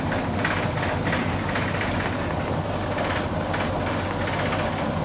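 Volvo B9TL double-decker bus's six-cylinder diesel engine running while the bus is under way, heard from inside the passenger saloon, with road noise and several short bursts of noise over the steady drone.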